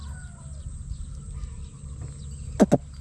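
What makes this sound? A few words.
rooster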